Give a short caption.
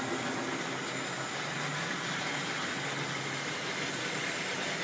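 Model railway goods train running along the track: the small electric locomotive motor whines and the wagons' wheels rattle on the rails.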